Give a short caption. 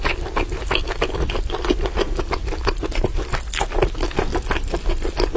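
A person biting and chewing a roasted chicken leg close to the microphone, with a steady stream of quick, irregular crunching clicks.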